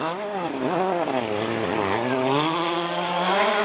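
Volkswagen Polo R WRC's 1.6-litre turbocharged four-cylinder engine under hard acceleration. The revs rise and fall about three times, then hold high and steady over the last couple of seconds.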